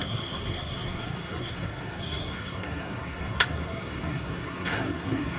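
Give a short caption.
Steady low vehicle rumble with a few sharp metallic clinks from hand work on a truck's propeller-shaft universal joint.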